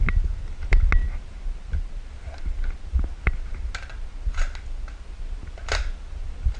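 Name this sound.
footsteps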